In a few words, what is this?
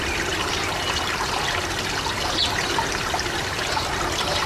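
house sparrow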